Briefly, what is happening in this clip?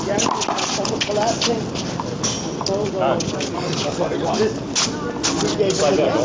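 One-wall handball play: a rubber handball slaps sharply and repeatedly against hands, wall and court.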